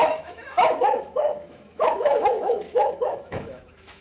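A dog barking, a run of short sharp barks about two a second.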